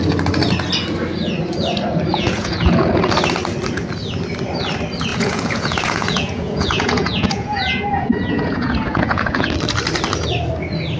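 A common myna bathing in a shallow bowl of water, fluttering its wings and splashing in short bursts three times. Repeated short falling bird chirps run through it.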